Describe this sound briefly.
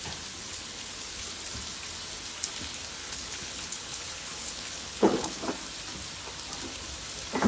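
Chopped onion frying in olive oil in a pan: a steady sizzle, with a few short knocks and pops now and then.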